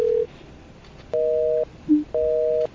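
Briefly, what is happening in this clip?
Smartphone call that does not go through.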